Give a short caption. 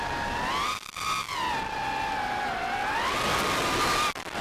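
Racing quadcopter's four Cobra 2206 2100kv brushless motors with triblade props whining, the pitch rising and falling with the throttle, over wind rush on the onboard camera.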